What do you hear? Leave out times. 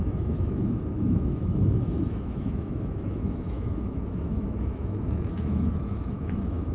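Crickets chirping: a steady high trill with evenly spaced louder chirps, over a continuous low rumble.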